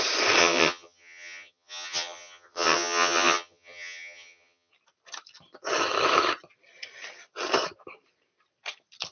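A person eating cup noodles with curry broth, slurping them up in five loud, airy slurps of up to a second each, about every two seconds, with faint chewing between.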